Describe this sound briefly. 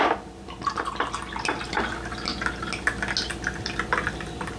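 Soju and beer being poured into a drinking glass to mix somaek: pouring liquid, with glass bottles and the glass clinking and knocking sharply many times.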